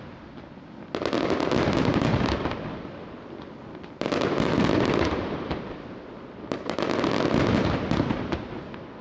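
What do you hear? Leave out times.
Aerial fireworks display.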